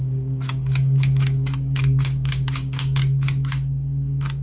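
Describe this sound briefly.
Tiles of a 15-tile sliding puzzle clicking against each other and the frame as they are pushed around, in quick runs of clicks broken by brief pauses. A steady low hum runs underneath.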